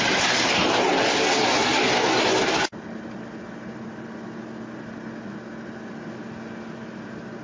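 A John Deere 1050 crawler bulldozer running loud and noisy as it drives over a car. About two and a half seconds in this cuts off sharply to a much quieter steady engine hum with a low steady tone, from a semi-truck raising its end-dump trailer.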